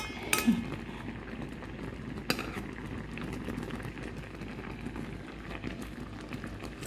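Pot of eggplant and tomato boiling steadily in a bubbling broth, with a few sharp clinks of a metal spoon against the pot as it is stirred.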